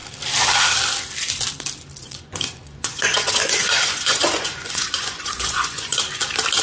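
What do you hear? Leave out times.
Clear slime kneaded and stretched through a dish full of M&M's: the hard candy shells click and clatter against each other and the dish, while the sticky slime crackles and tears.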